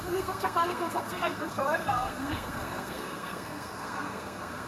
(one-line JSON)
{"title": "Avenue du Mont-Royal E, Montréal, QC, Canada - Busy street, skater and chatter", "date": "2021-08-18 20:10:00", "description": "Mont Royal ave, Zoom MH-6 and Nw-410 Stereo XY", "latitude": "45.53", "longitude": "-73.58", "altitude": "51", "timezone": "America/Toronto"}